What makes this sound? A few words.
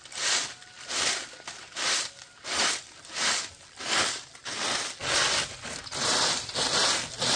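scraping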